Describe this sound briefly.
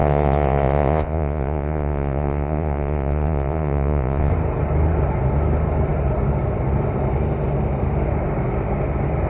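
Snowmobile engine running at a steady speed while riding, with a heavy low rumble that sounds like wind on the microphone.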